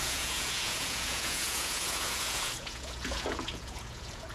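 Garden hose spraying water onto a fish-cleaning table, a steady hiss that cuts off suddenly about three seconds in.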